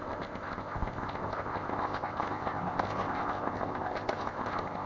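Fish and cauliflower curry bubbling and simmering in a metal pot, a steady crackle of small bursting bubbles as it finishes cooking. A spatula in the pot gives a few light clicks against the metal in the second half.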